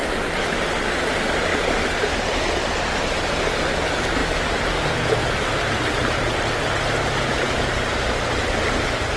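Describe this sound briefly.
Creek water rushing steadily over a rocky riffle, a constant even wash of noise.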